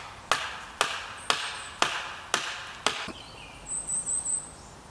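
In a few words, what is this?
stake driving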